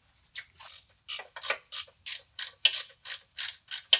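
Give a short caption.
Ratchet wrench clicking as it backs off the long belt-tension bolt, slackening the drive belt.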